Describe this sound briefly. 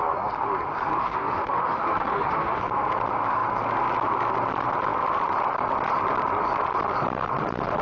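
Steady road and cabin noise from a car driving on a wet street, recorded inside the car by a dashcam.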